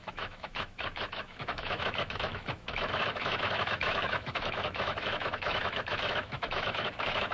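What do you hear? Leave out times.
IBM electric typewriter's typeball element typing at high speed, a dense run of rapid clicks that includes its lift-off correction of a typed mistake.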